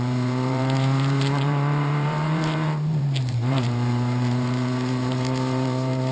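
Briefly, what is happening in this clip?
Renault Clio RS rally car's four-cylinder engine heard from inside the cabin, pulling hard at high revs.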